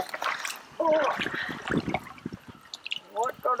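Small water sounds and scattered light knocks in an aluminium canoe, with a short voiced exclamation about a second in and a laugh near the end.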